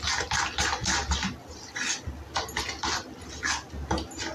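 A metal spoon beating thick besan (gram-flour) pakora batter in a bowl: irregular clicks and wet scrapes of the spoon against the bowl, a few a second.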